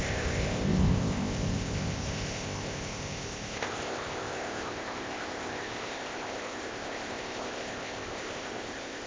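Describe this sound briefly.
Mountain stream rushing over boulders and rock slabs: a steady rush of water.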